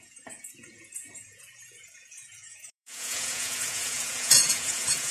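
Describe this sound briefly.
Chicken breast strips, onions and bell peppers sizzling in a frying pan.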